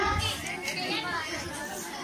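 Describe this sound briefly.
Speech.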